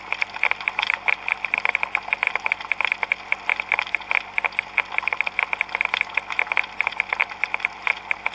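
Underwater crackling: a dense, irregular patter of small clicks, many each second, recorded on a shallow sea floor.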